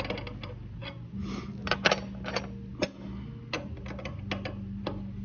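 Irregular metallic clicks and clinks from a steel pick and pliers working a jam nut on a stainless steel lifeline turnbuckle. Two louder clinks come about one and a half and two and a half seconds in.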